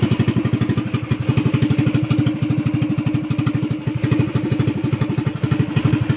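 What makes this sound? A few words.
boat engine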